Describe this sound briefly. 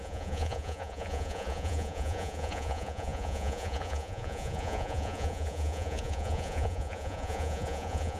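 Mountain bike rolling steadily along a dirt and gravel track, with tyre noise and wind rumbling on the handlebar camera's microphone.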